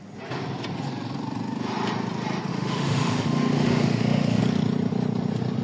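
Small motorcycle engine starting up with a click and then running as the bike pulls away, growing louder toward the middle and easing off near the end.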